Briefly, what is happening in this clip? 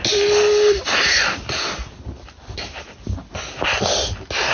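Plush toys being knocked about and rubbed against the phone's microphone in a play fight: scuffing and rustling with several sharp knocks.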